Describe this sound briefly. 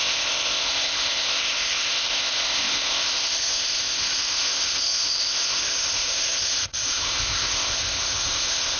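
Electric angle grinder spinning up to a steady high whine and grinding into a coil of steel rod.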